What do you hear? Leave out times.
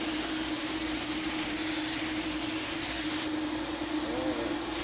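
Paint spray gun with an air hose and paint cup spraying a dresser top.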